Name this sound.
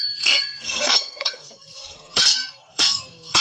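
hammer on anvil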